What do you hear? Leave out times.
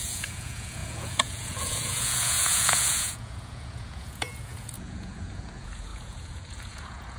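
Food frying in hot oil in a cast-iron skillet over a wood fire.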